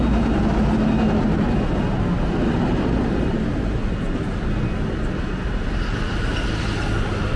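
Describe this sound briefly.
Street traffic with a steady low rumble.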